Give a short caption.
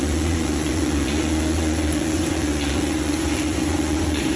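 Dairy milking plant running its wash cycle.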